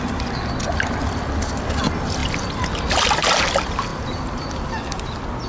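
Common carp splashing in shallow water as it is let out of a landing net, with one short splash about two and a half seconds in.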